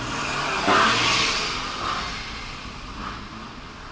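Road vehicle passing close by: a loud rush of engine and tyre noise that swells to a peak about a second in, then fades away over the next two seconds.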